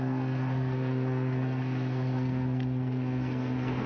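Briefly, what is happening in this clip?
Radio-controlled F1 catamaran model boat's motor running flat out as the boat planes across the water, one steady drone that holds the same pitch throughout.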